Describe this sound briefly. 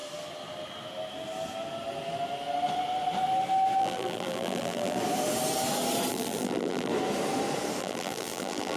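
Hokuso Railway electric commuter train pulling out of the station.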